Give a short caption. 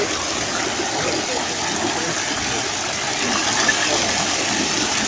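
Fountain water jets spraying and splashing, a steady even hiss.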